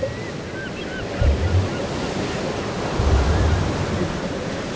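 Coastal ambience of waves surging and wind, building gradually, with low swells of surf about one and a half and three seconds in and a few faint high chirps near the start.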